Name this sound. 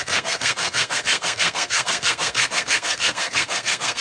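hand saw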